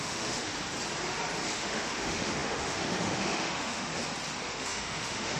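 Double-shaft shredder tearing up a scrapped car body shell, its metal being pulled into the cutters. It makes a loud, steady, dense grinding noise with no letup.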